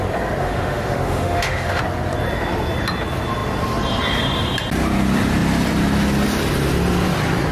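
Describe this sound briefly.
Gas burner roaring steadily under a large aluminium pot of curry gravy, with a metal ladle knocking and clinking against the pot several times as the gravy is stirred.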